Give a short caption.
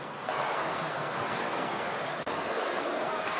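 Skateboard wheels rolling over smooth concrete, a steady rolling noise broken by sharp clacks and knocks as the board is popped, landed and slid along a concrete ledge.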